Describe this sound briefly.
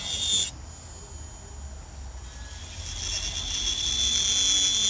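Electric nail file (e-file) with a metal bit filing a nail: a high-pitched whine with a grinding hiss.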